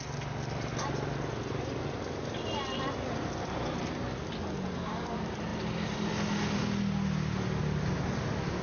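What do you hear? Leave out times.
Street traffic.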